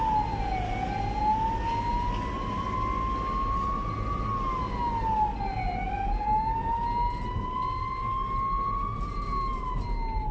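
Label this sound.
ambulance siren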